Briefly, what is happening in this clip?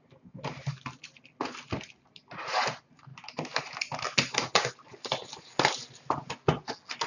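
Hands handling a cardboard hobby box and foil-wrapped packs of hockey cards.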